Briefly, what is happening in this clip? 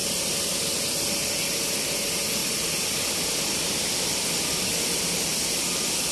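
Small flour mill's machinery running: electric motors driving belt-driven roller mills and cyclone blowers make a loud, steady hum with a strong hiss.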